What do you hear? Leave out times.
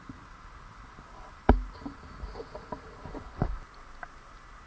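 Handling noise from an action camera in a waterproof housing as it is dipped and moved through the creek water. Muffled knocks and small clicks sound over a steady hiss.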